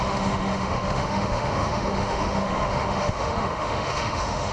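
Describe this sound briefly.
Claas self-propelled forage harvester working flat out, chopping grass and blowing it into a trailer, mixed with the engine of the tractor drawing the trailer alongside.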